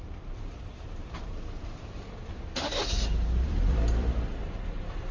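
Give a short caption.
A car passes close by on the street.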